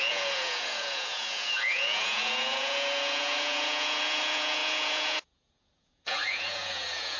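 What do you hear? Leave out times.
TOTAL TTKP15001 wood thickness planer's motor and belt drive test-run with no wood, just after a new drive belt was fitted. It is switched on and off several times, each start a rising whine that dies away as it coasts.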